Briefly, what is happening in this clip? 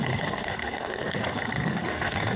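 Plarail toy train's small battery-powered motor and plastic gears whirring steadily as it runs along plastic track, with a few sharp clicks.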